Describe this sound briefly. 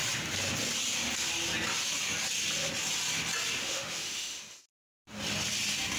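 Metal spatula scraping round a steel kadai as semolina is stirred and roasted in ghee: a steady, rasping scrape.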